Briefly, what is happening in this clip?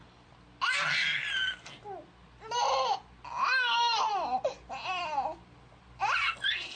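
Seven-month-old baby laughing in about seven short bouts of high-pitched giggles, with brief pauses between them.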